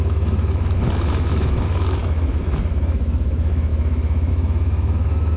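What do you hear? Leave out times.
Voge 525 DSX motorcycle's parallel-twin engine running under way, heard from the rider's seat as a steady low rumble.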